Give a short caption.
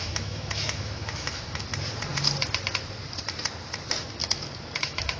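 Remote-control buttons clicking under a thumb in quick runs of several presses, as a key code is entered one digit at a time.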